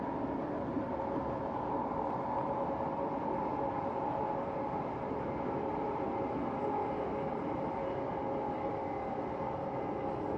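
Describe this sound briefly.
Greater Anglia electric train heard from inside the carriage while running at speed: a steady rumble with several held humming tones from the running gear.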